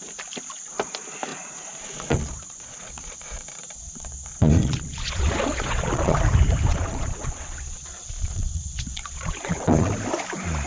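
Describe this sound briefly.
Canoe being paddled on calm water: paddle strokes with scattered sharp knocks, over a steady high-pitched hiss.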